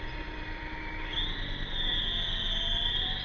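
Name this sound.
RC helicopter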